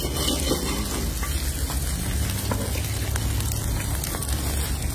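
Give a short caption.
Open wood fire crackling and hissing under chicken grilling on a wire grate over the coals, with scattered small pops throughout.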